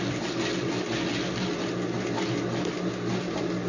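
Industrial straight-stitch sewing machine running, stitching along a fabric seam: a rapid needle clatter over the steady hum of its motor, easing off near the end.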